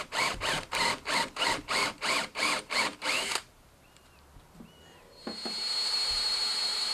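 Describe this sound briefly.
Power drill running in two long spells, its motor pitch dropping under load during the first, with a short burst between them.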